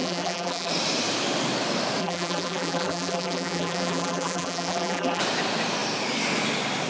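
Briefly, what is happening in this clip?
Go-karts running laps around an indoor track, a continuous motor din in the enclosed hall with individual karts rising and fading as they pass.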